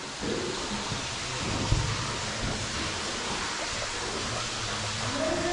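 Underground waterfall falling and splashing close by: a loud, steady hiss of water. A low knock about one and a half seconds in.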